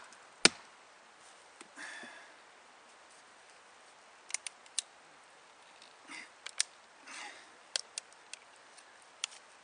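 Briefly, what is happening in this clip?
A wooden baton knocking on the spine of a Bark River Sahara knife wedged in very dense sparkleberry wood.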